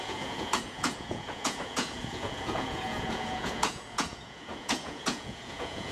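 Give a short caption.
JR East 701 series electric multiple unit pulling into the platform.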